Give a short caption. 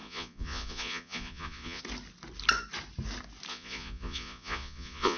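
Hands kneading, stretching and pressing glossy slime, making an irregular run of sticky clicks and small pops with soft squelching thuds.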